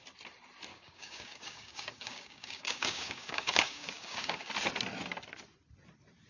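Brown kraft paper bag crinkling and rustling as it is handled right against the microphone, an irregular crackle of paper that fades out near the end.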